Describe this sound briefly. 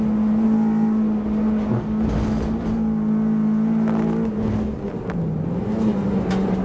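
Race car engine heard from inside the cockpit, pulling hard.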